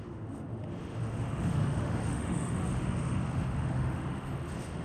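Busy city road traffic, a steady wash of passing cars, with the low rumble of a heavier vehicle swelling through the middle and easing off near the end.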